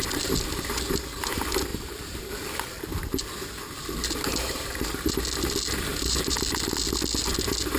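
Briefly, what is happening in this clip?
Mountain bike ridden fast down a dirt forest trail: tyres crunching over the ground and the bike rattling and knocking irregularly over bumps, with wind rumbling on the camera's microphone.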